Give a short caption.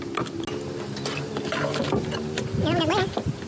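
Irregular knocks, taps and clicks on wood, a few much louder than the rest, over a steady pitched hum that runs for long stretches.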